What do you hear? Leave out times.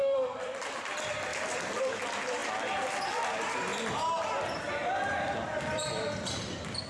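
Basketball game in a large gym: a ball bouncing on the hardwood court among many overlapping voices of players and spectators, with knocks scattered throughout.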